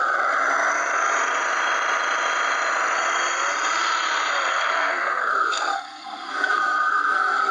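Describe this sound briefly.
Peugeot 407's 3.0 V6 petrol engine (ES9A) running.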